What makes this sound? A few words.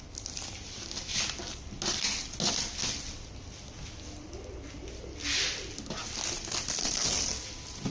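plastic wrap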